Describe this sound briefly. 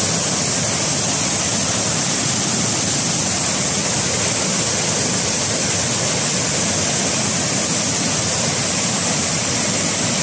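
Steady rush of a stream's headwaters: flowing water in rapids or a small fall, an even, unbroken hiss with no let-up.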